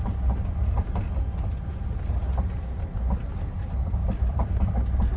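Steady low rumble of a Heathrow Terminal 5 ULTra pod, a small battery-electric, rubber-tyred driverless transit car, running along its guideway, heard from inside the cabin, with a few faint clicks and knocks.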